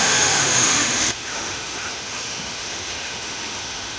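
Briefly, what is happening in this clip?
Corded electric drill running steadily.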